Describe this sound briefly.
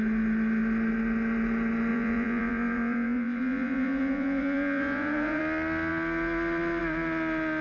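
Honda sport bike engine from the rider's onboard camera, running at steady low revs over a low rumble while rolling across the grass.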